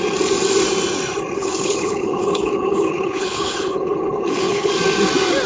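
Motors of a Huina 1593 RC excavator whining steadily as the boom and bucket work. The bucket scrapes and rasps through dry dirt in several short bursts.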